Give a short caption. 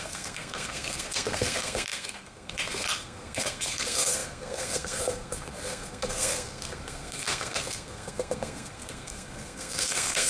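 A sheet of origami paper being folded and creased by hand on a tabletop. It makes irregular crisp rustles and short crackles as the paper is turned, folded and pressed flat.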